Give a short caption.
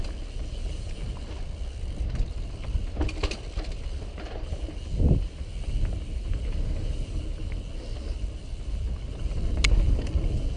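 Mountain bike riding fast down dirt singletrack, heard from a camera on the rider: a continuous rumble of wind on the microphone and tyres on dirt, broken by a few sharp clicks and rattles from the bike over bumps.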